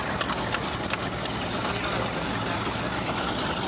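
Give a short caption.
Powerboat engine idling at low speed: a steady low rumble under an even hiss.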